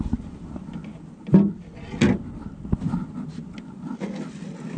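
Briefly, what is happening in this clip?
Wind rumbling on the microphone, with scattered knocks and rustles as a crappie and a clear plastic sleeve are handled in an aluminium boat.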